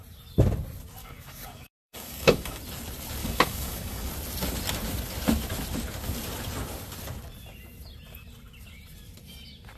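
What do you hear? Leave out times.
Laying hens clucking in a wooden, wire-sided chicken tractor.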